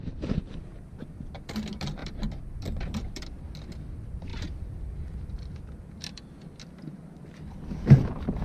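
Handling noise from gear being grabbed in a vehicle's back seat: irregular clicks, clinks and rustling of a bag and clip. A louder thump comes near the end as the vehicle door is opened.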